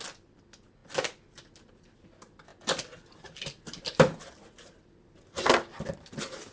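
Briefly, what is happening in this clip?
Cardboard boxes being handled and moved: scattered scraping and rustling.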